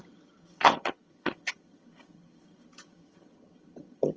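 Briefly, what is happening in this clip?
About six scattered knocks and clicks as people move about a small room, with chairs being shifted and the interviewer moving to the whiteboard.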